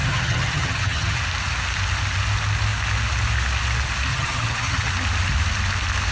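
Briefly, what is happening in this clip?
Steady outdoor background hiss with no distinct calls.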